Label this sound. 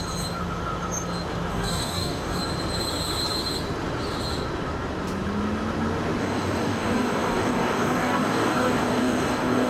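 diesel train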